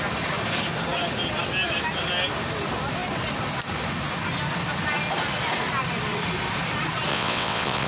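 Steady rumble and rush of a moving passenger train, heard from inside the coach, with indistinct voices in the background.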